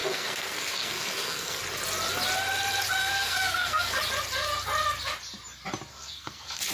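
Coconut milk pouring from a stainless steel bowl onto string beans and squash in a wide metal pan, a steady pour that stops about four and a half seconds in. A rooster crows in the background, one long call starting about one and a half seconds in, and a few knocks follow near the end.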